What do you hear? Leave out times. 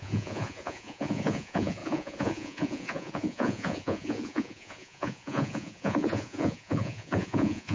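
Water splashing and sloshing in a plastic kiddie pool as a cairn terrier wades and paws around, feeling for his bone under the water.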